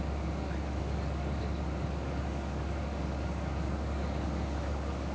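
Motor boat's engine running steadily with a deep, even drone, over the rush of water along the hull.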